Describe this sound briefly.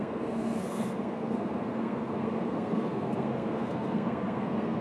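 Steady road and engine noise inside a car's cabin while driving through a road tunnel, with a low, even hum underneath.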